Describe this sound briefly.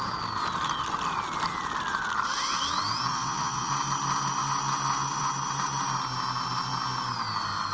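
Twin electric motors and propellers of an RC airplane whining, heard from the camera on board. The pitch wavers a little.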